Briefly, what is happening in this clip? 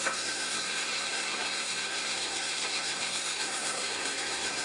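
A Wüsthof chef knife's steel bolster being ground down on a water-fed horizontal grinding wheel, with a steady scraping hiss of steel on wet abrasive.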